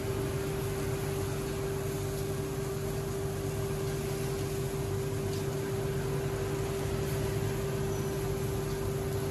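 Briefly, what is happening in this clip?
A motor running steadily: a constant hum over a low drone, unchanging throughout.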